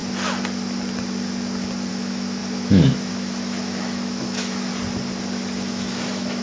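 Steady low electrical mains hum. A short vocal sound breaks in once, about three seconds in.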